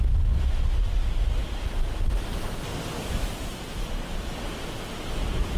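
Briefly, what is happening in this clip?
Rough sea surf breaking and washing ashore in a continuous hiss, with strong wind rumbling on the microphone.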